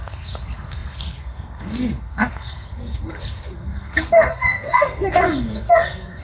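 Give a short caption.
German shepherd dogs barking repeatedly in short barks.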